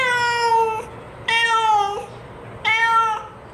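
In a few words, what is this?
cat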